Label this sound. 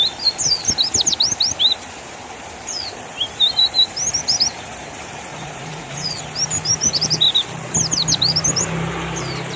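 white-eye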